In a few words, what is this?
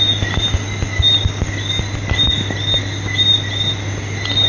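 touchscreen typing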